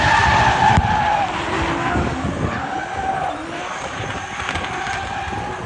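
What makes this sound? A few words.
drift car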